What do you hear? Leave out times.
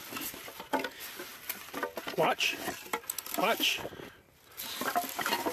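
Old weathered wooden boards and stakes being shifted by hand in a pile, knocking and scraping against one another, with rustling in the plants around them.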